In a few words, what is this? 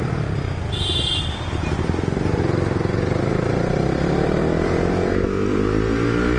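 motorcycle exhaust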